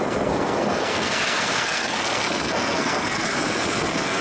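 Wind buffeting the microphone, joined about a second in by the high airflow hiss of a Pitbull 2 F3F racing glider passing at speed, with a faint thin whistle in it.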